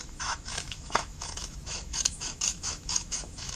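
Scissors cutting paper along a folded crease: a quick run of short snips, several a second.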